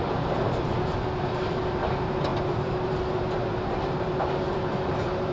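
Running sound heard inside a JR 413 series EMU motor car (KuMoHa 413) travelling at steady speed: a continuous rumble of motors and wheels on rail with a steady hum. A few sharp clicks from the track come through near the middle.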